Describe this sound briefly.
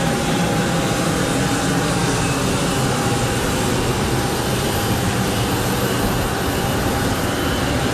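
Steady drone of a parked jet airliner, with a thin, high steady whine over it.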